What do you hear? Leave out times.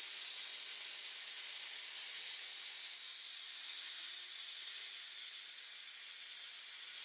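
Cutting the steel shell of an old hot water heater tank.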